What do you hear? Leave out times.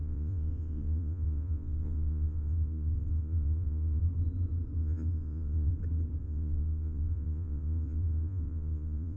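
Steady low rumble of a bicycle rolling over brick paving, picked up through a bike-mounted camera.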